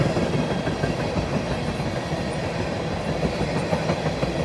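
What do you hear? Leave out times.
Freight train cars rolling steadily past: the continuous rumble and clatter of steel wheels on rail from a string of tank cars.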